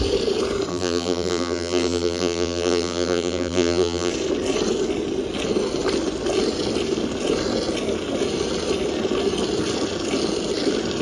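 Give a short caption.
Milk squirting from a sheep's teats into a steel pail already partly full of foamy milk as the sheep is milked by hand: a steady hissing splash of milk streams.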